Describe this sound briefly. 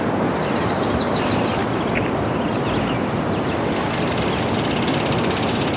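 Steady rushing outdoor noise with birds chirping over it.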